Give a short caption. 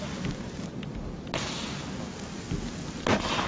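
Power Pearls 96 firework cake firing its pearls in sequence.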